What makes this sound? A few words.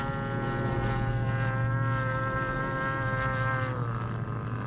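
airplane engine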